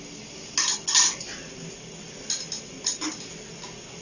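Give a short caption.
Kitchen utensils and dishes clinking.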